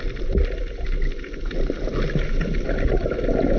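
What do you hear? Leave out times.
Muffled underwater noise picked up by a submerged camera: low water rumble and gurgling from movement in the water.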